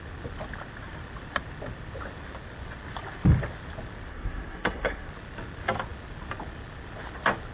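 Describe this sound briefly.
A few hard knocks and thumps against a boat's deck as a fish is brought aboard and handled.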